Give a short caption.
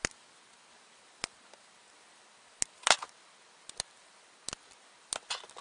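Scissors cutting cork gasket sheet: irregular sharp snips with short crunchy cuts through the cork.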